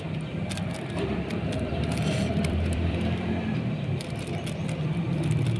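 A low engine rumble, like a motor vehicle nearby, swelling about two to three seconds in and then easing.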